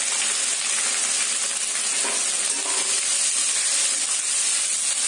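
Chopped onions sizzling steadily in hot oil in a metal kadai, stirred with a metal spatula, with a few faint scrapes against the pan.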